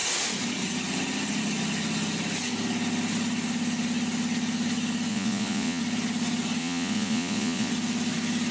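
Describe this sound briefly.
Vintage Chevrolet pickup's engine cranked over and firing.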